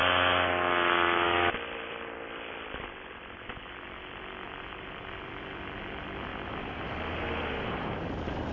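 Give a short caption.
Paramotor trike's engine running.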